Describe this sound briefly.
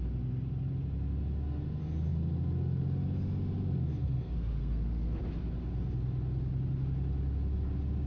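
Engine of a VDL Pulsar double-decker bus heard from inside the upper deck, with an exhaust leak from a blown exhaust.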